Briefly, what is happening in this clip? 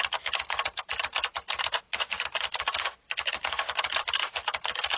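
Rapid, uneven keyboard-typing clicks, with a few short breaks.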